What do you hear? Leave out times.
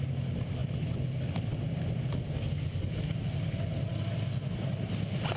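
Steady muffled low rumble picked up by a GoPro Hero HD worn by a moving player, the camera's case carrying handling and body movement.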